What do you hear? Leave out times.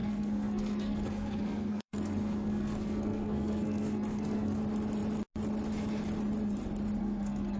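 Dennis Dart SLF single-deck bus engine and drivetrain heard from inside the saloon.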